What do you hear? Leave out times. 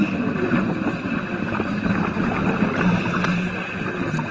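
Underwater bubbling and gurgling around a diver doing wet arc welding.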